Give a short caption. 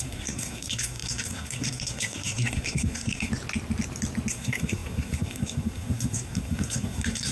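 Tabby cat eating liverwurst close up: faint, wet licking and chewing, with rapid smacking pulses and fine clicks of tongue and teeth on the soft sausage.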